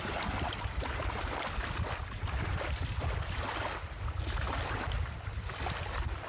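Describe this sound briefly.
Wind gusting across the microphone over small waves washing on the shore.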